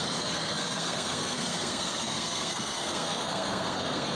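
Steady hum and hiss of road traffic, with no single vehicle standing out.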